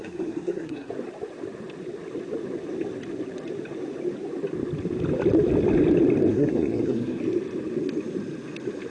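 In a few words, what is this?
scuba bubbles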